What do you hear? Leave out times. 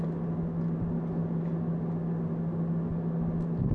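Thin Bible pages rustling and softly clicking as a monkey turns and handles them, over a steady low hum.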